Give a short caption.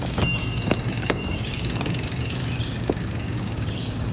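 A songbird repeats short chirping phrases throughout.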